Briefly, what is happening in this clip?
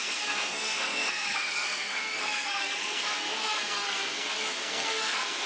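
Portable jobsite table saw running and ripping long reclaimed wooden floorboards. Its high whine dips in pitch several times as the blade bogs into the cut, over a steady rasp of blade on wood.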